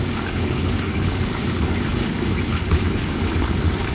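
Pan of pork fat pieces bubbling steadily in a little water and melting lard, a soft even crackle of boiling. This is the early boiling stage of rendering chicharrones, with the water cooking off before the fat fries.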